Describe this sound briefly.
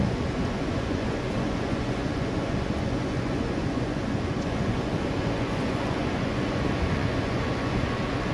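Wind buffeting the microphone on the open deck of a moving cruise ferry, over a steady low rumble of the ship and water.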